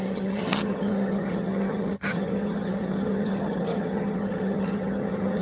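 Steady low electrical hum with a few faint clicks, briefly cutting out about two seconds in.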